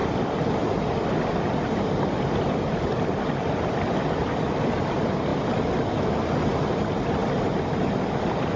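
Fast, muddy stream in spate pouring over a low weir and rushing past: a loud, steady, unbroken rush of water.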